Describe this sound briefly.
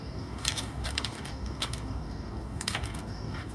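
Plastic spoons and forks clicking and tapping as a toddler handles them and knocks them against a wooden table: a dozen or so irregular light clicks, the first the loudest.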